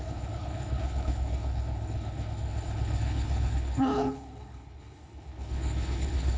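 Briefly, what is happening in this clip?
Twin WDP4D diesel-electric locomotives hauling a passenger train, their 16-cylinder two-stroke EMD engines running with a low pulsing rumble that grows louder as they draw close and pass.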